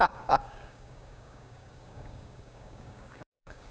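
Men laughing heartily in a few short bursts in the first half second, then a low room hush. About three and a half seconds in, the sound cuts briefly to total silence.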